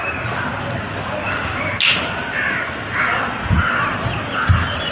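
Crows cawing again and again, with one sharp click about two seconds in and a few soft low thuds in the second half.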